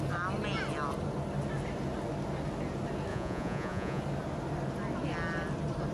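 A steady low motor drone with a fixed hum, with brief distant voices about half a second in and again near the end.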